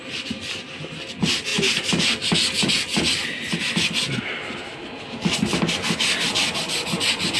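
A dry sponge with metal-thread fibres rubbed quickly back and forth over a washing machine's glass door, scouring off limescale. The scrubbing starts about a second in, eases briefly in the middle, then picks up again.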